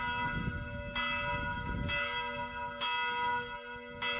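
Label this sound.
church bell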